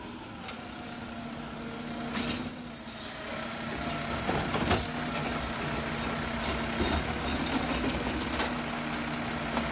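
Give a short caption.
Automated side-loader garbage truck with a McNeilus body: the diesel engine runs and revs up and down as the hydraulic arm works a trash cart, with clunks from the arm and cart.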